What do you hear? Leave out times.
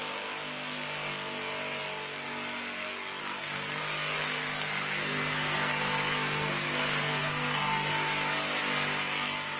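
Third-generation Dodge Ram pickup's engine held at high revs under heavy load, pulling a weight-transfer sled in a truck pull.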